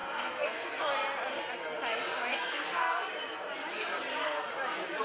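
Several voices talking at once in a busy room: indistinct crowd chatter, with no single clear speaker.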